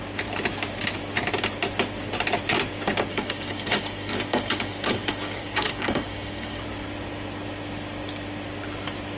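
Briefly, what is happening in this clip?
Screwdriver backing small screws out of the metal shield on an Amiga 500 Plus motherboard.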